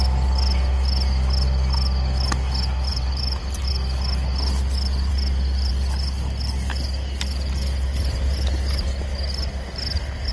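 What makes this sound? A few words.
cricket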